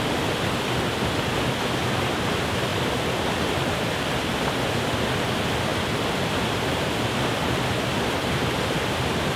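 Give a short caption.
Waterfall cascading down rock ledges: a steady, unbroken rush of falling water.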